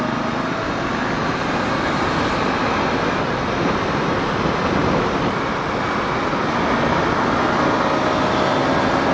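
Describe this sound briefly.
Sport motorcycle's engine running steadily under way, with a constant rush of wind over the microphone.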